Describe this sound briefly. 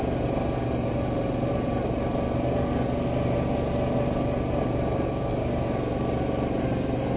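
Yamaha Kodiak 700 ATV engine running steadily at an even cruising speed along a dirt trail, heard up close from the rider's seat. Its pitch stays almost level, with only slight wavering.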